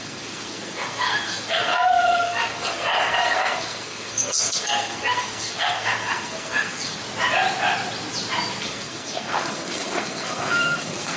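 Macaques calling: a run of short, high, pitched cries in clusters, loudest around one and a half to four and a half seconds in, with a few sharp clicks about four and a half seconds in.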